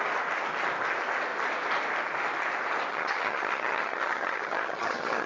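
Audience applauding steadily, dense clapping that eases off right at the end.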